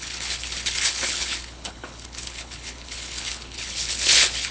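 Paper wrapping crinkling and rustling as a small gift is handled and unwrapped by hand, in irregular crackles that grow loudest near the end.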